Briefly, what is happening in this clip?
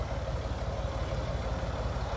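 Farm tractor engine running steadily, with a fast, even low pulsing, as the tractor drives carrying a load on its front-end loader.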